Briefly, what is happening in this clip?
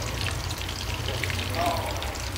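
Surmai (kingfish) slices shallow-frying in hot oil in a pan: a faint, steady sizzle with small scattered crackles.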